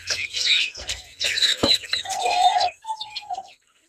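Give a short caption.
Many small caged aviary birds chirping and twittering densely, with occasional short, lower single calls. The sound breaks off abruptly a few times.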